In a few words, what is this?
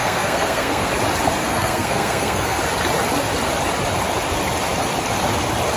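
river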